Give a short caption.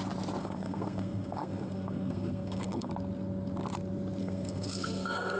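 Axial Wraith RC crawler's tyres crunching and crackling over loose dirt and small stones, with scattered sharp clicks.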